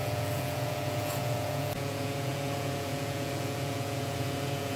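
A steady motor hum: a low drone with a few fixed higher tones, unchanging throughout.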